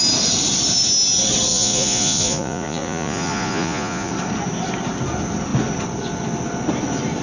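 Toyama Chihō Railway 17480-series electric train, a former Tokyu car, finishing its stop at the platform: high brake squeal and hiss that cut off abruptly about two and a half seconds in. After that the stopped train's equipment runs with a steady low hum and a couple of faint clicks.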